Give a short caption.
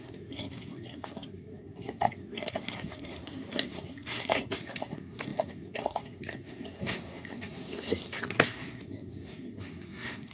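A dog eating from a plastic tub: irregular crunching and chewing, with sharp crackles and clicks coming in uneven bursts.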